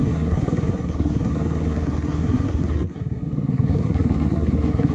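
A vehicle engine running steadily at an even speed, with a brief dip in level about three seconds in before it picks back up.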